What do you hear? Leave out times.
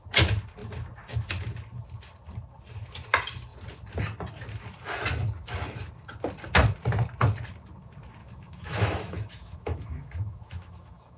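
Irregular clicks, taps and knocks of small hard 3D-printed plastic crown pieces and tools being picked up, fitted together and set down on a workbench during gluing, with short scrapes between them.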